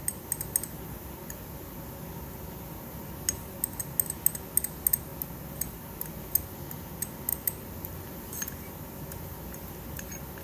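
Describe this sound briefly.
Metal spatula scraping and tapping against a porcelain Büchner funnel and a glass watch glass while scraping off crystals: a scatter of light ticks and scrapes, in two busier runs, over a steady background hum.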